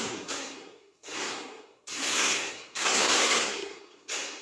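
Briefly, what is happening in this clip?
Notched trowel combing cement tile adhesive across the back of a wood-look ceramic floor tile.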